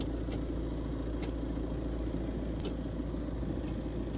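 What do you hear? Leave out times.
Off-road 4x4's engine running steadily at idle close to the microphone, with a few faint sharp ticks.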